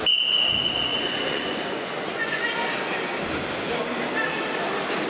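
Spectators chattering in a large sports hall. About a third of half a second in, a steady high-pitched signal tone sounds for nearly two seconds.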